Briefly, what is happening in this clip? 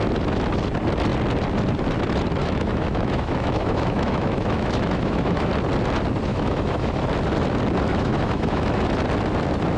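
Steady wind rush on the camera microphone from a Yamaha XT1200ZE Super Ténéré riding at road speed, with the bike's parallel-twin engine running underneath.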